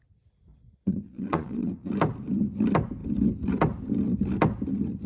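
Framing hammer driving a nail into a wooden wall stud: six sharp blows, evenly spaced about three-quarters of a second apart, starting a little over half a second in, over a steady low rumble.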